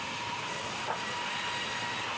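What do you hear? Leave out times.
Sawmill band saw ripping a log lengthwise: a loud, steady hiss of the blade through the wood with a constant high whine, and a few faint knocks as the log is pushed along the table.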